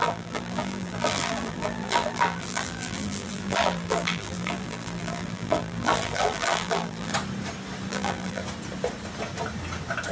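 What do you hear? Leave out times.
Metal parts of a forklift starter motor clinking and knocking irregularly as they are handled and set down on a metal tray.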